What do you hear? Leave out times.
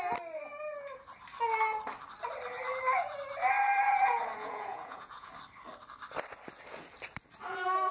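Babies fussing.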